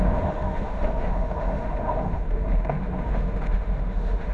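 Wind buffeting the microphone of a camera on a moving bicycle: a steady low rumble mixed with road noise from the tyres.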